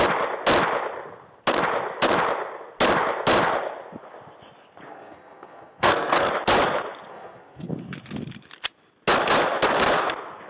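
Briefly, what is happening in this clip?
Semi-automatic pistol fired in rapid strings, mostly quick pairs of shots, well over a dozen in all.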